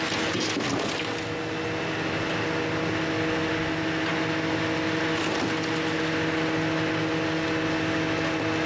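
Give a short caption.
Scrap material handler's diesel engine and hydraulics running steadily while its grapple pulls scrap metal off a wooden-decked trailer, with scattered clanks and scrapes of metal on metal.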